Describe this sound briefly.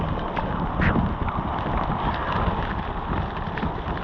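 Steady rush of a large waterfall.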